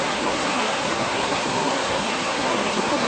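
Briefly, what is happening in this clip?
Steady rushing of a flowing stream, an even wash of water noise that does not change.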